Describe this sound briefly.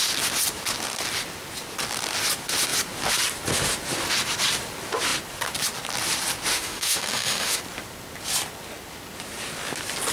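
Rubber gloves being pulled on and worked over the hands.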